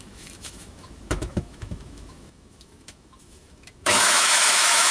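A few light clicks and knocks of a drill chuck being handled and tightened, then, about four seconds in, a 240-volt mains pistol drill in a drill stand switches on abruptly and runs at full speed, spinning a grinding wheel with a steady, even rushing noise.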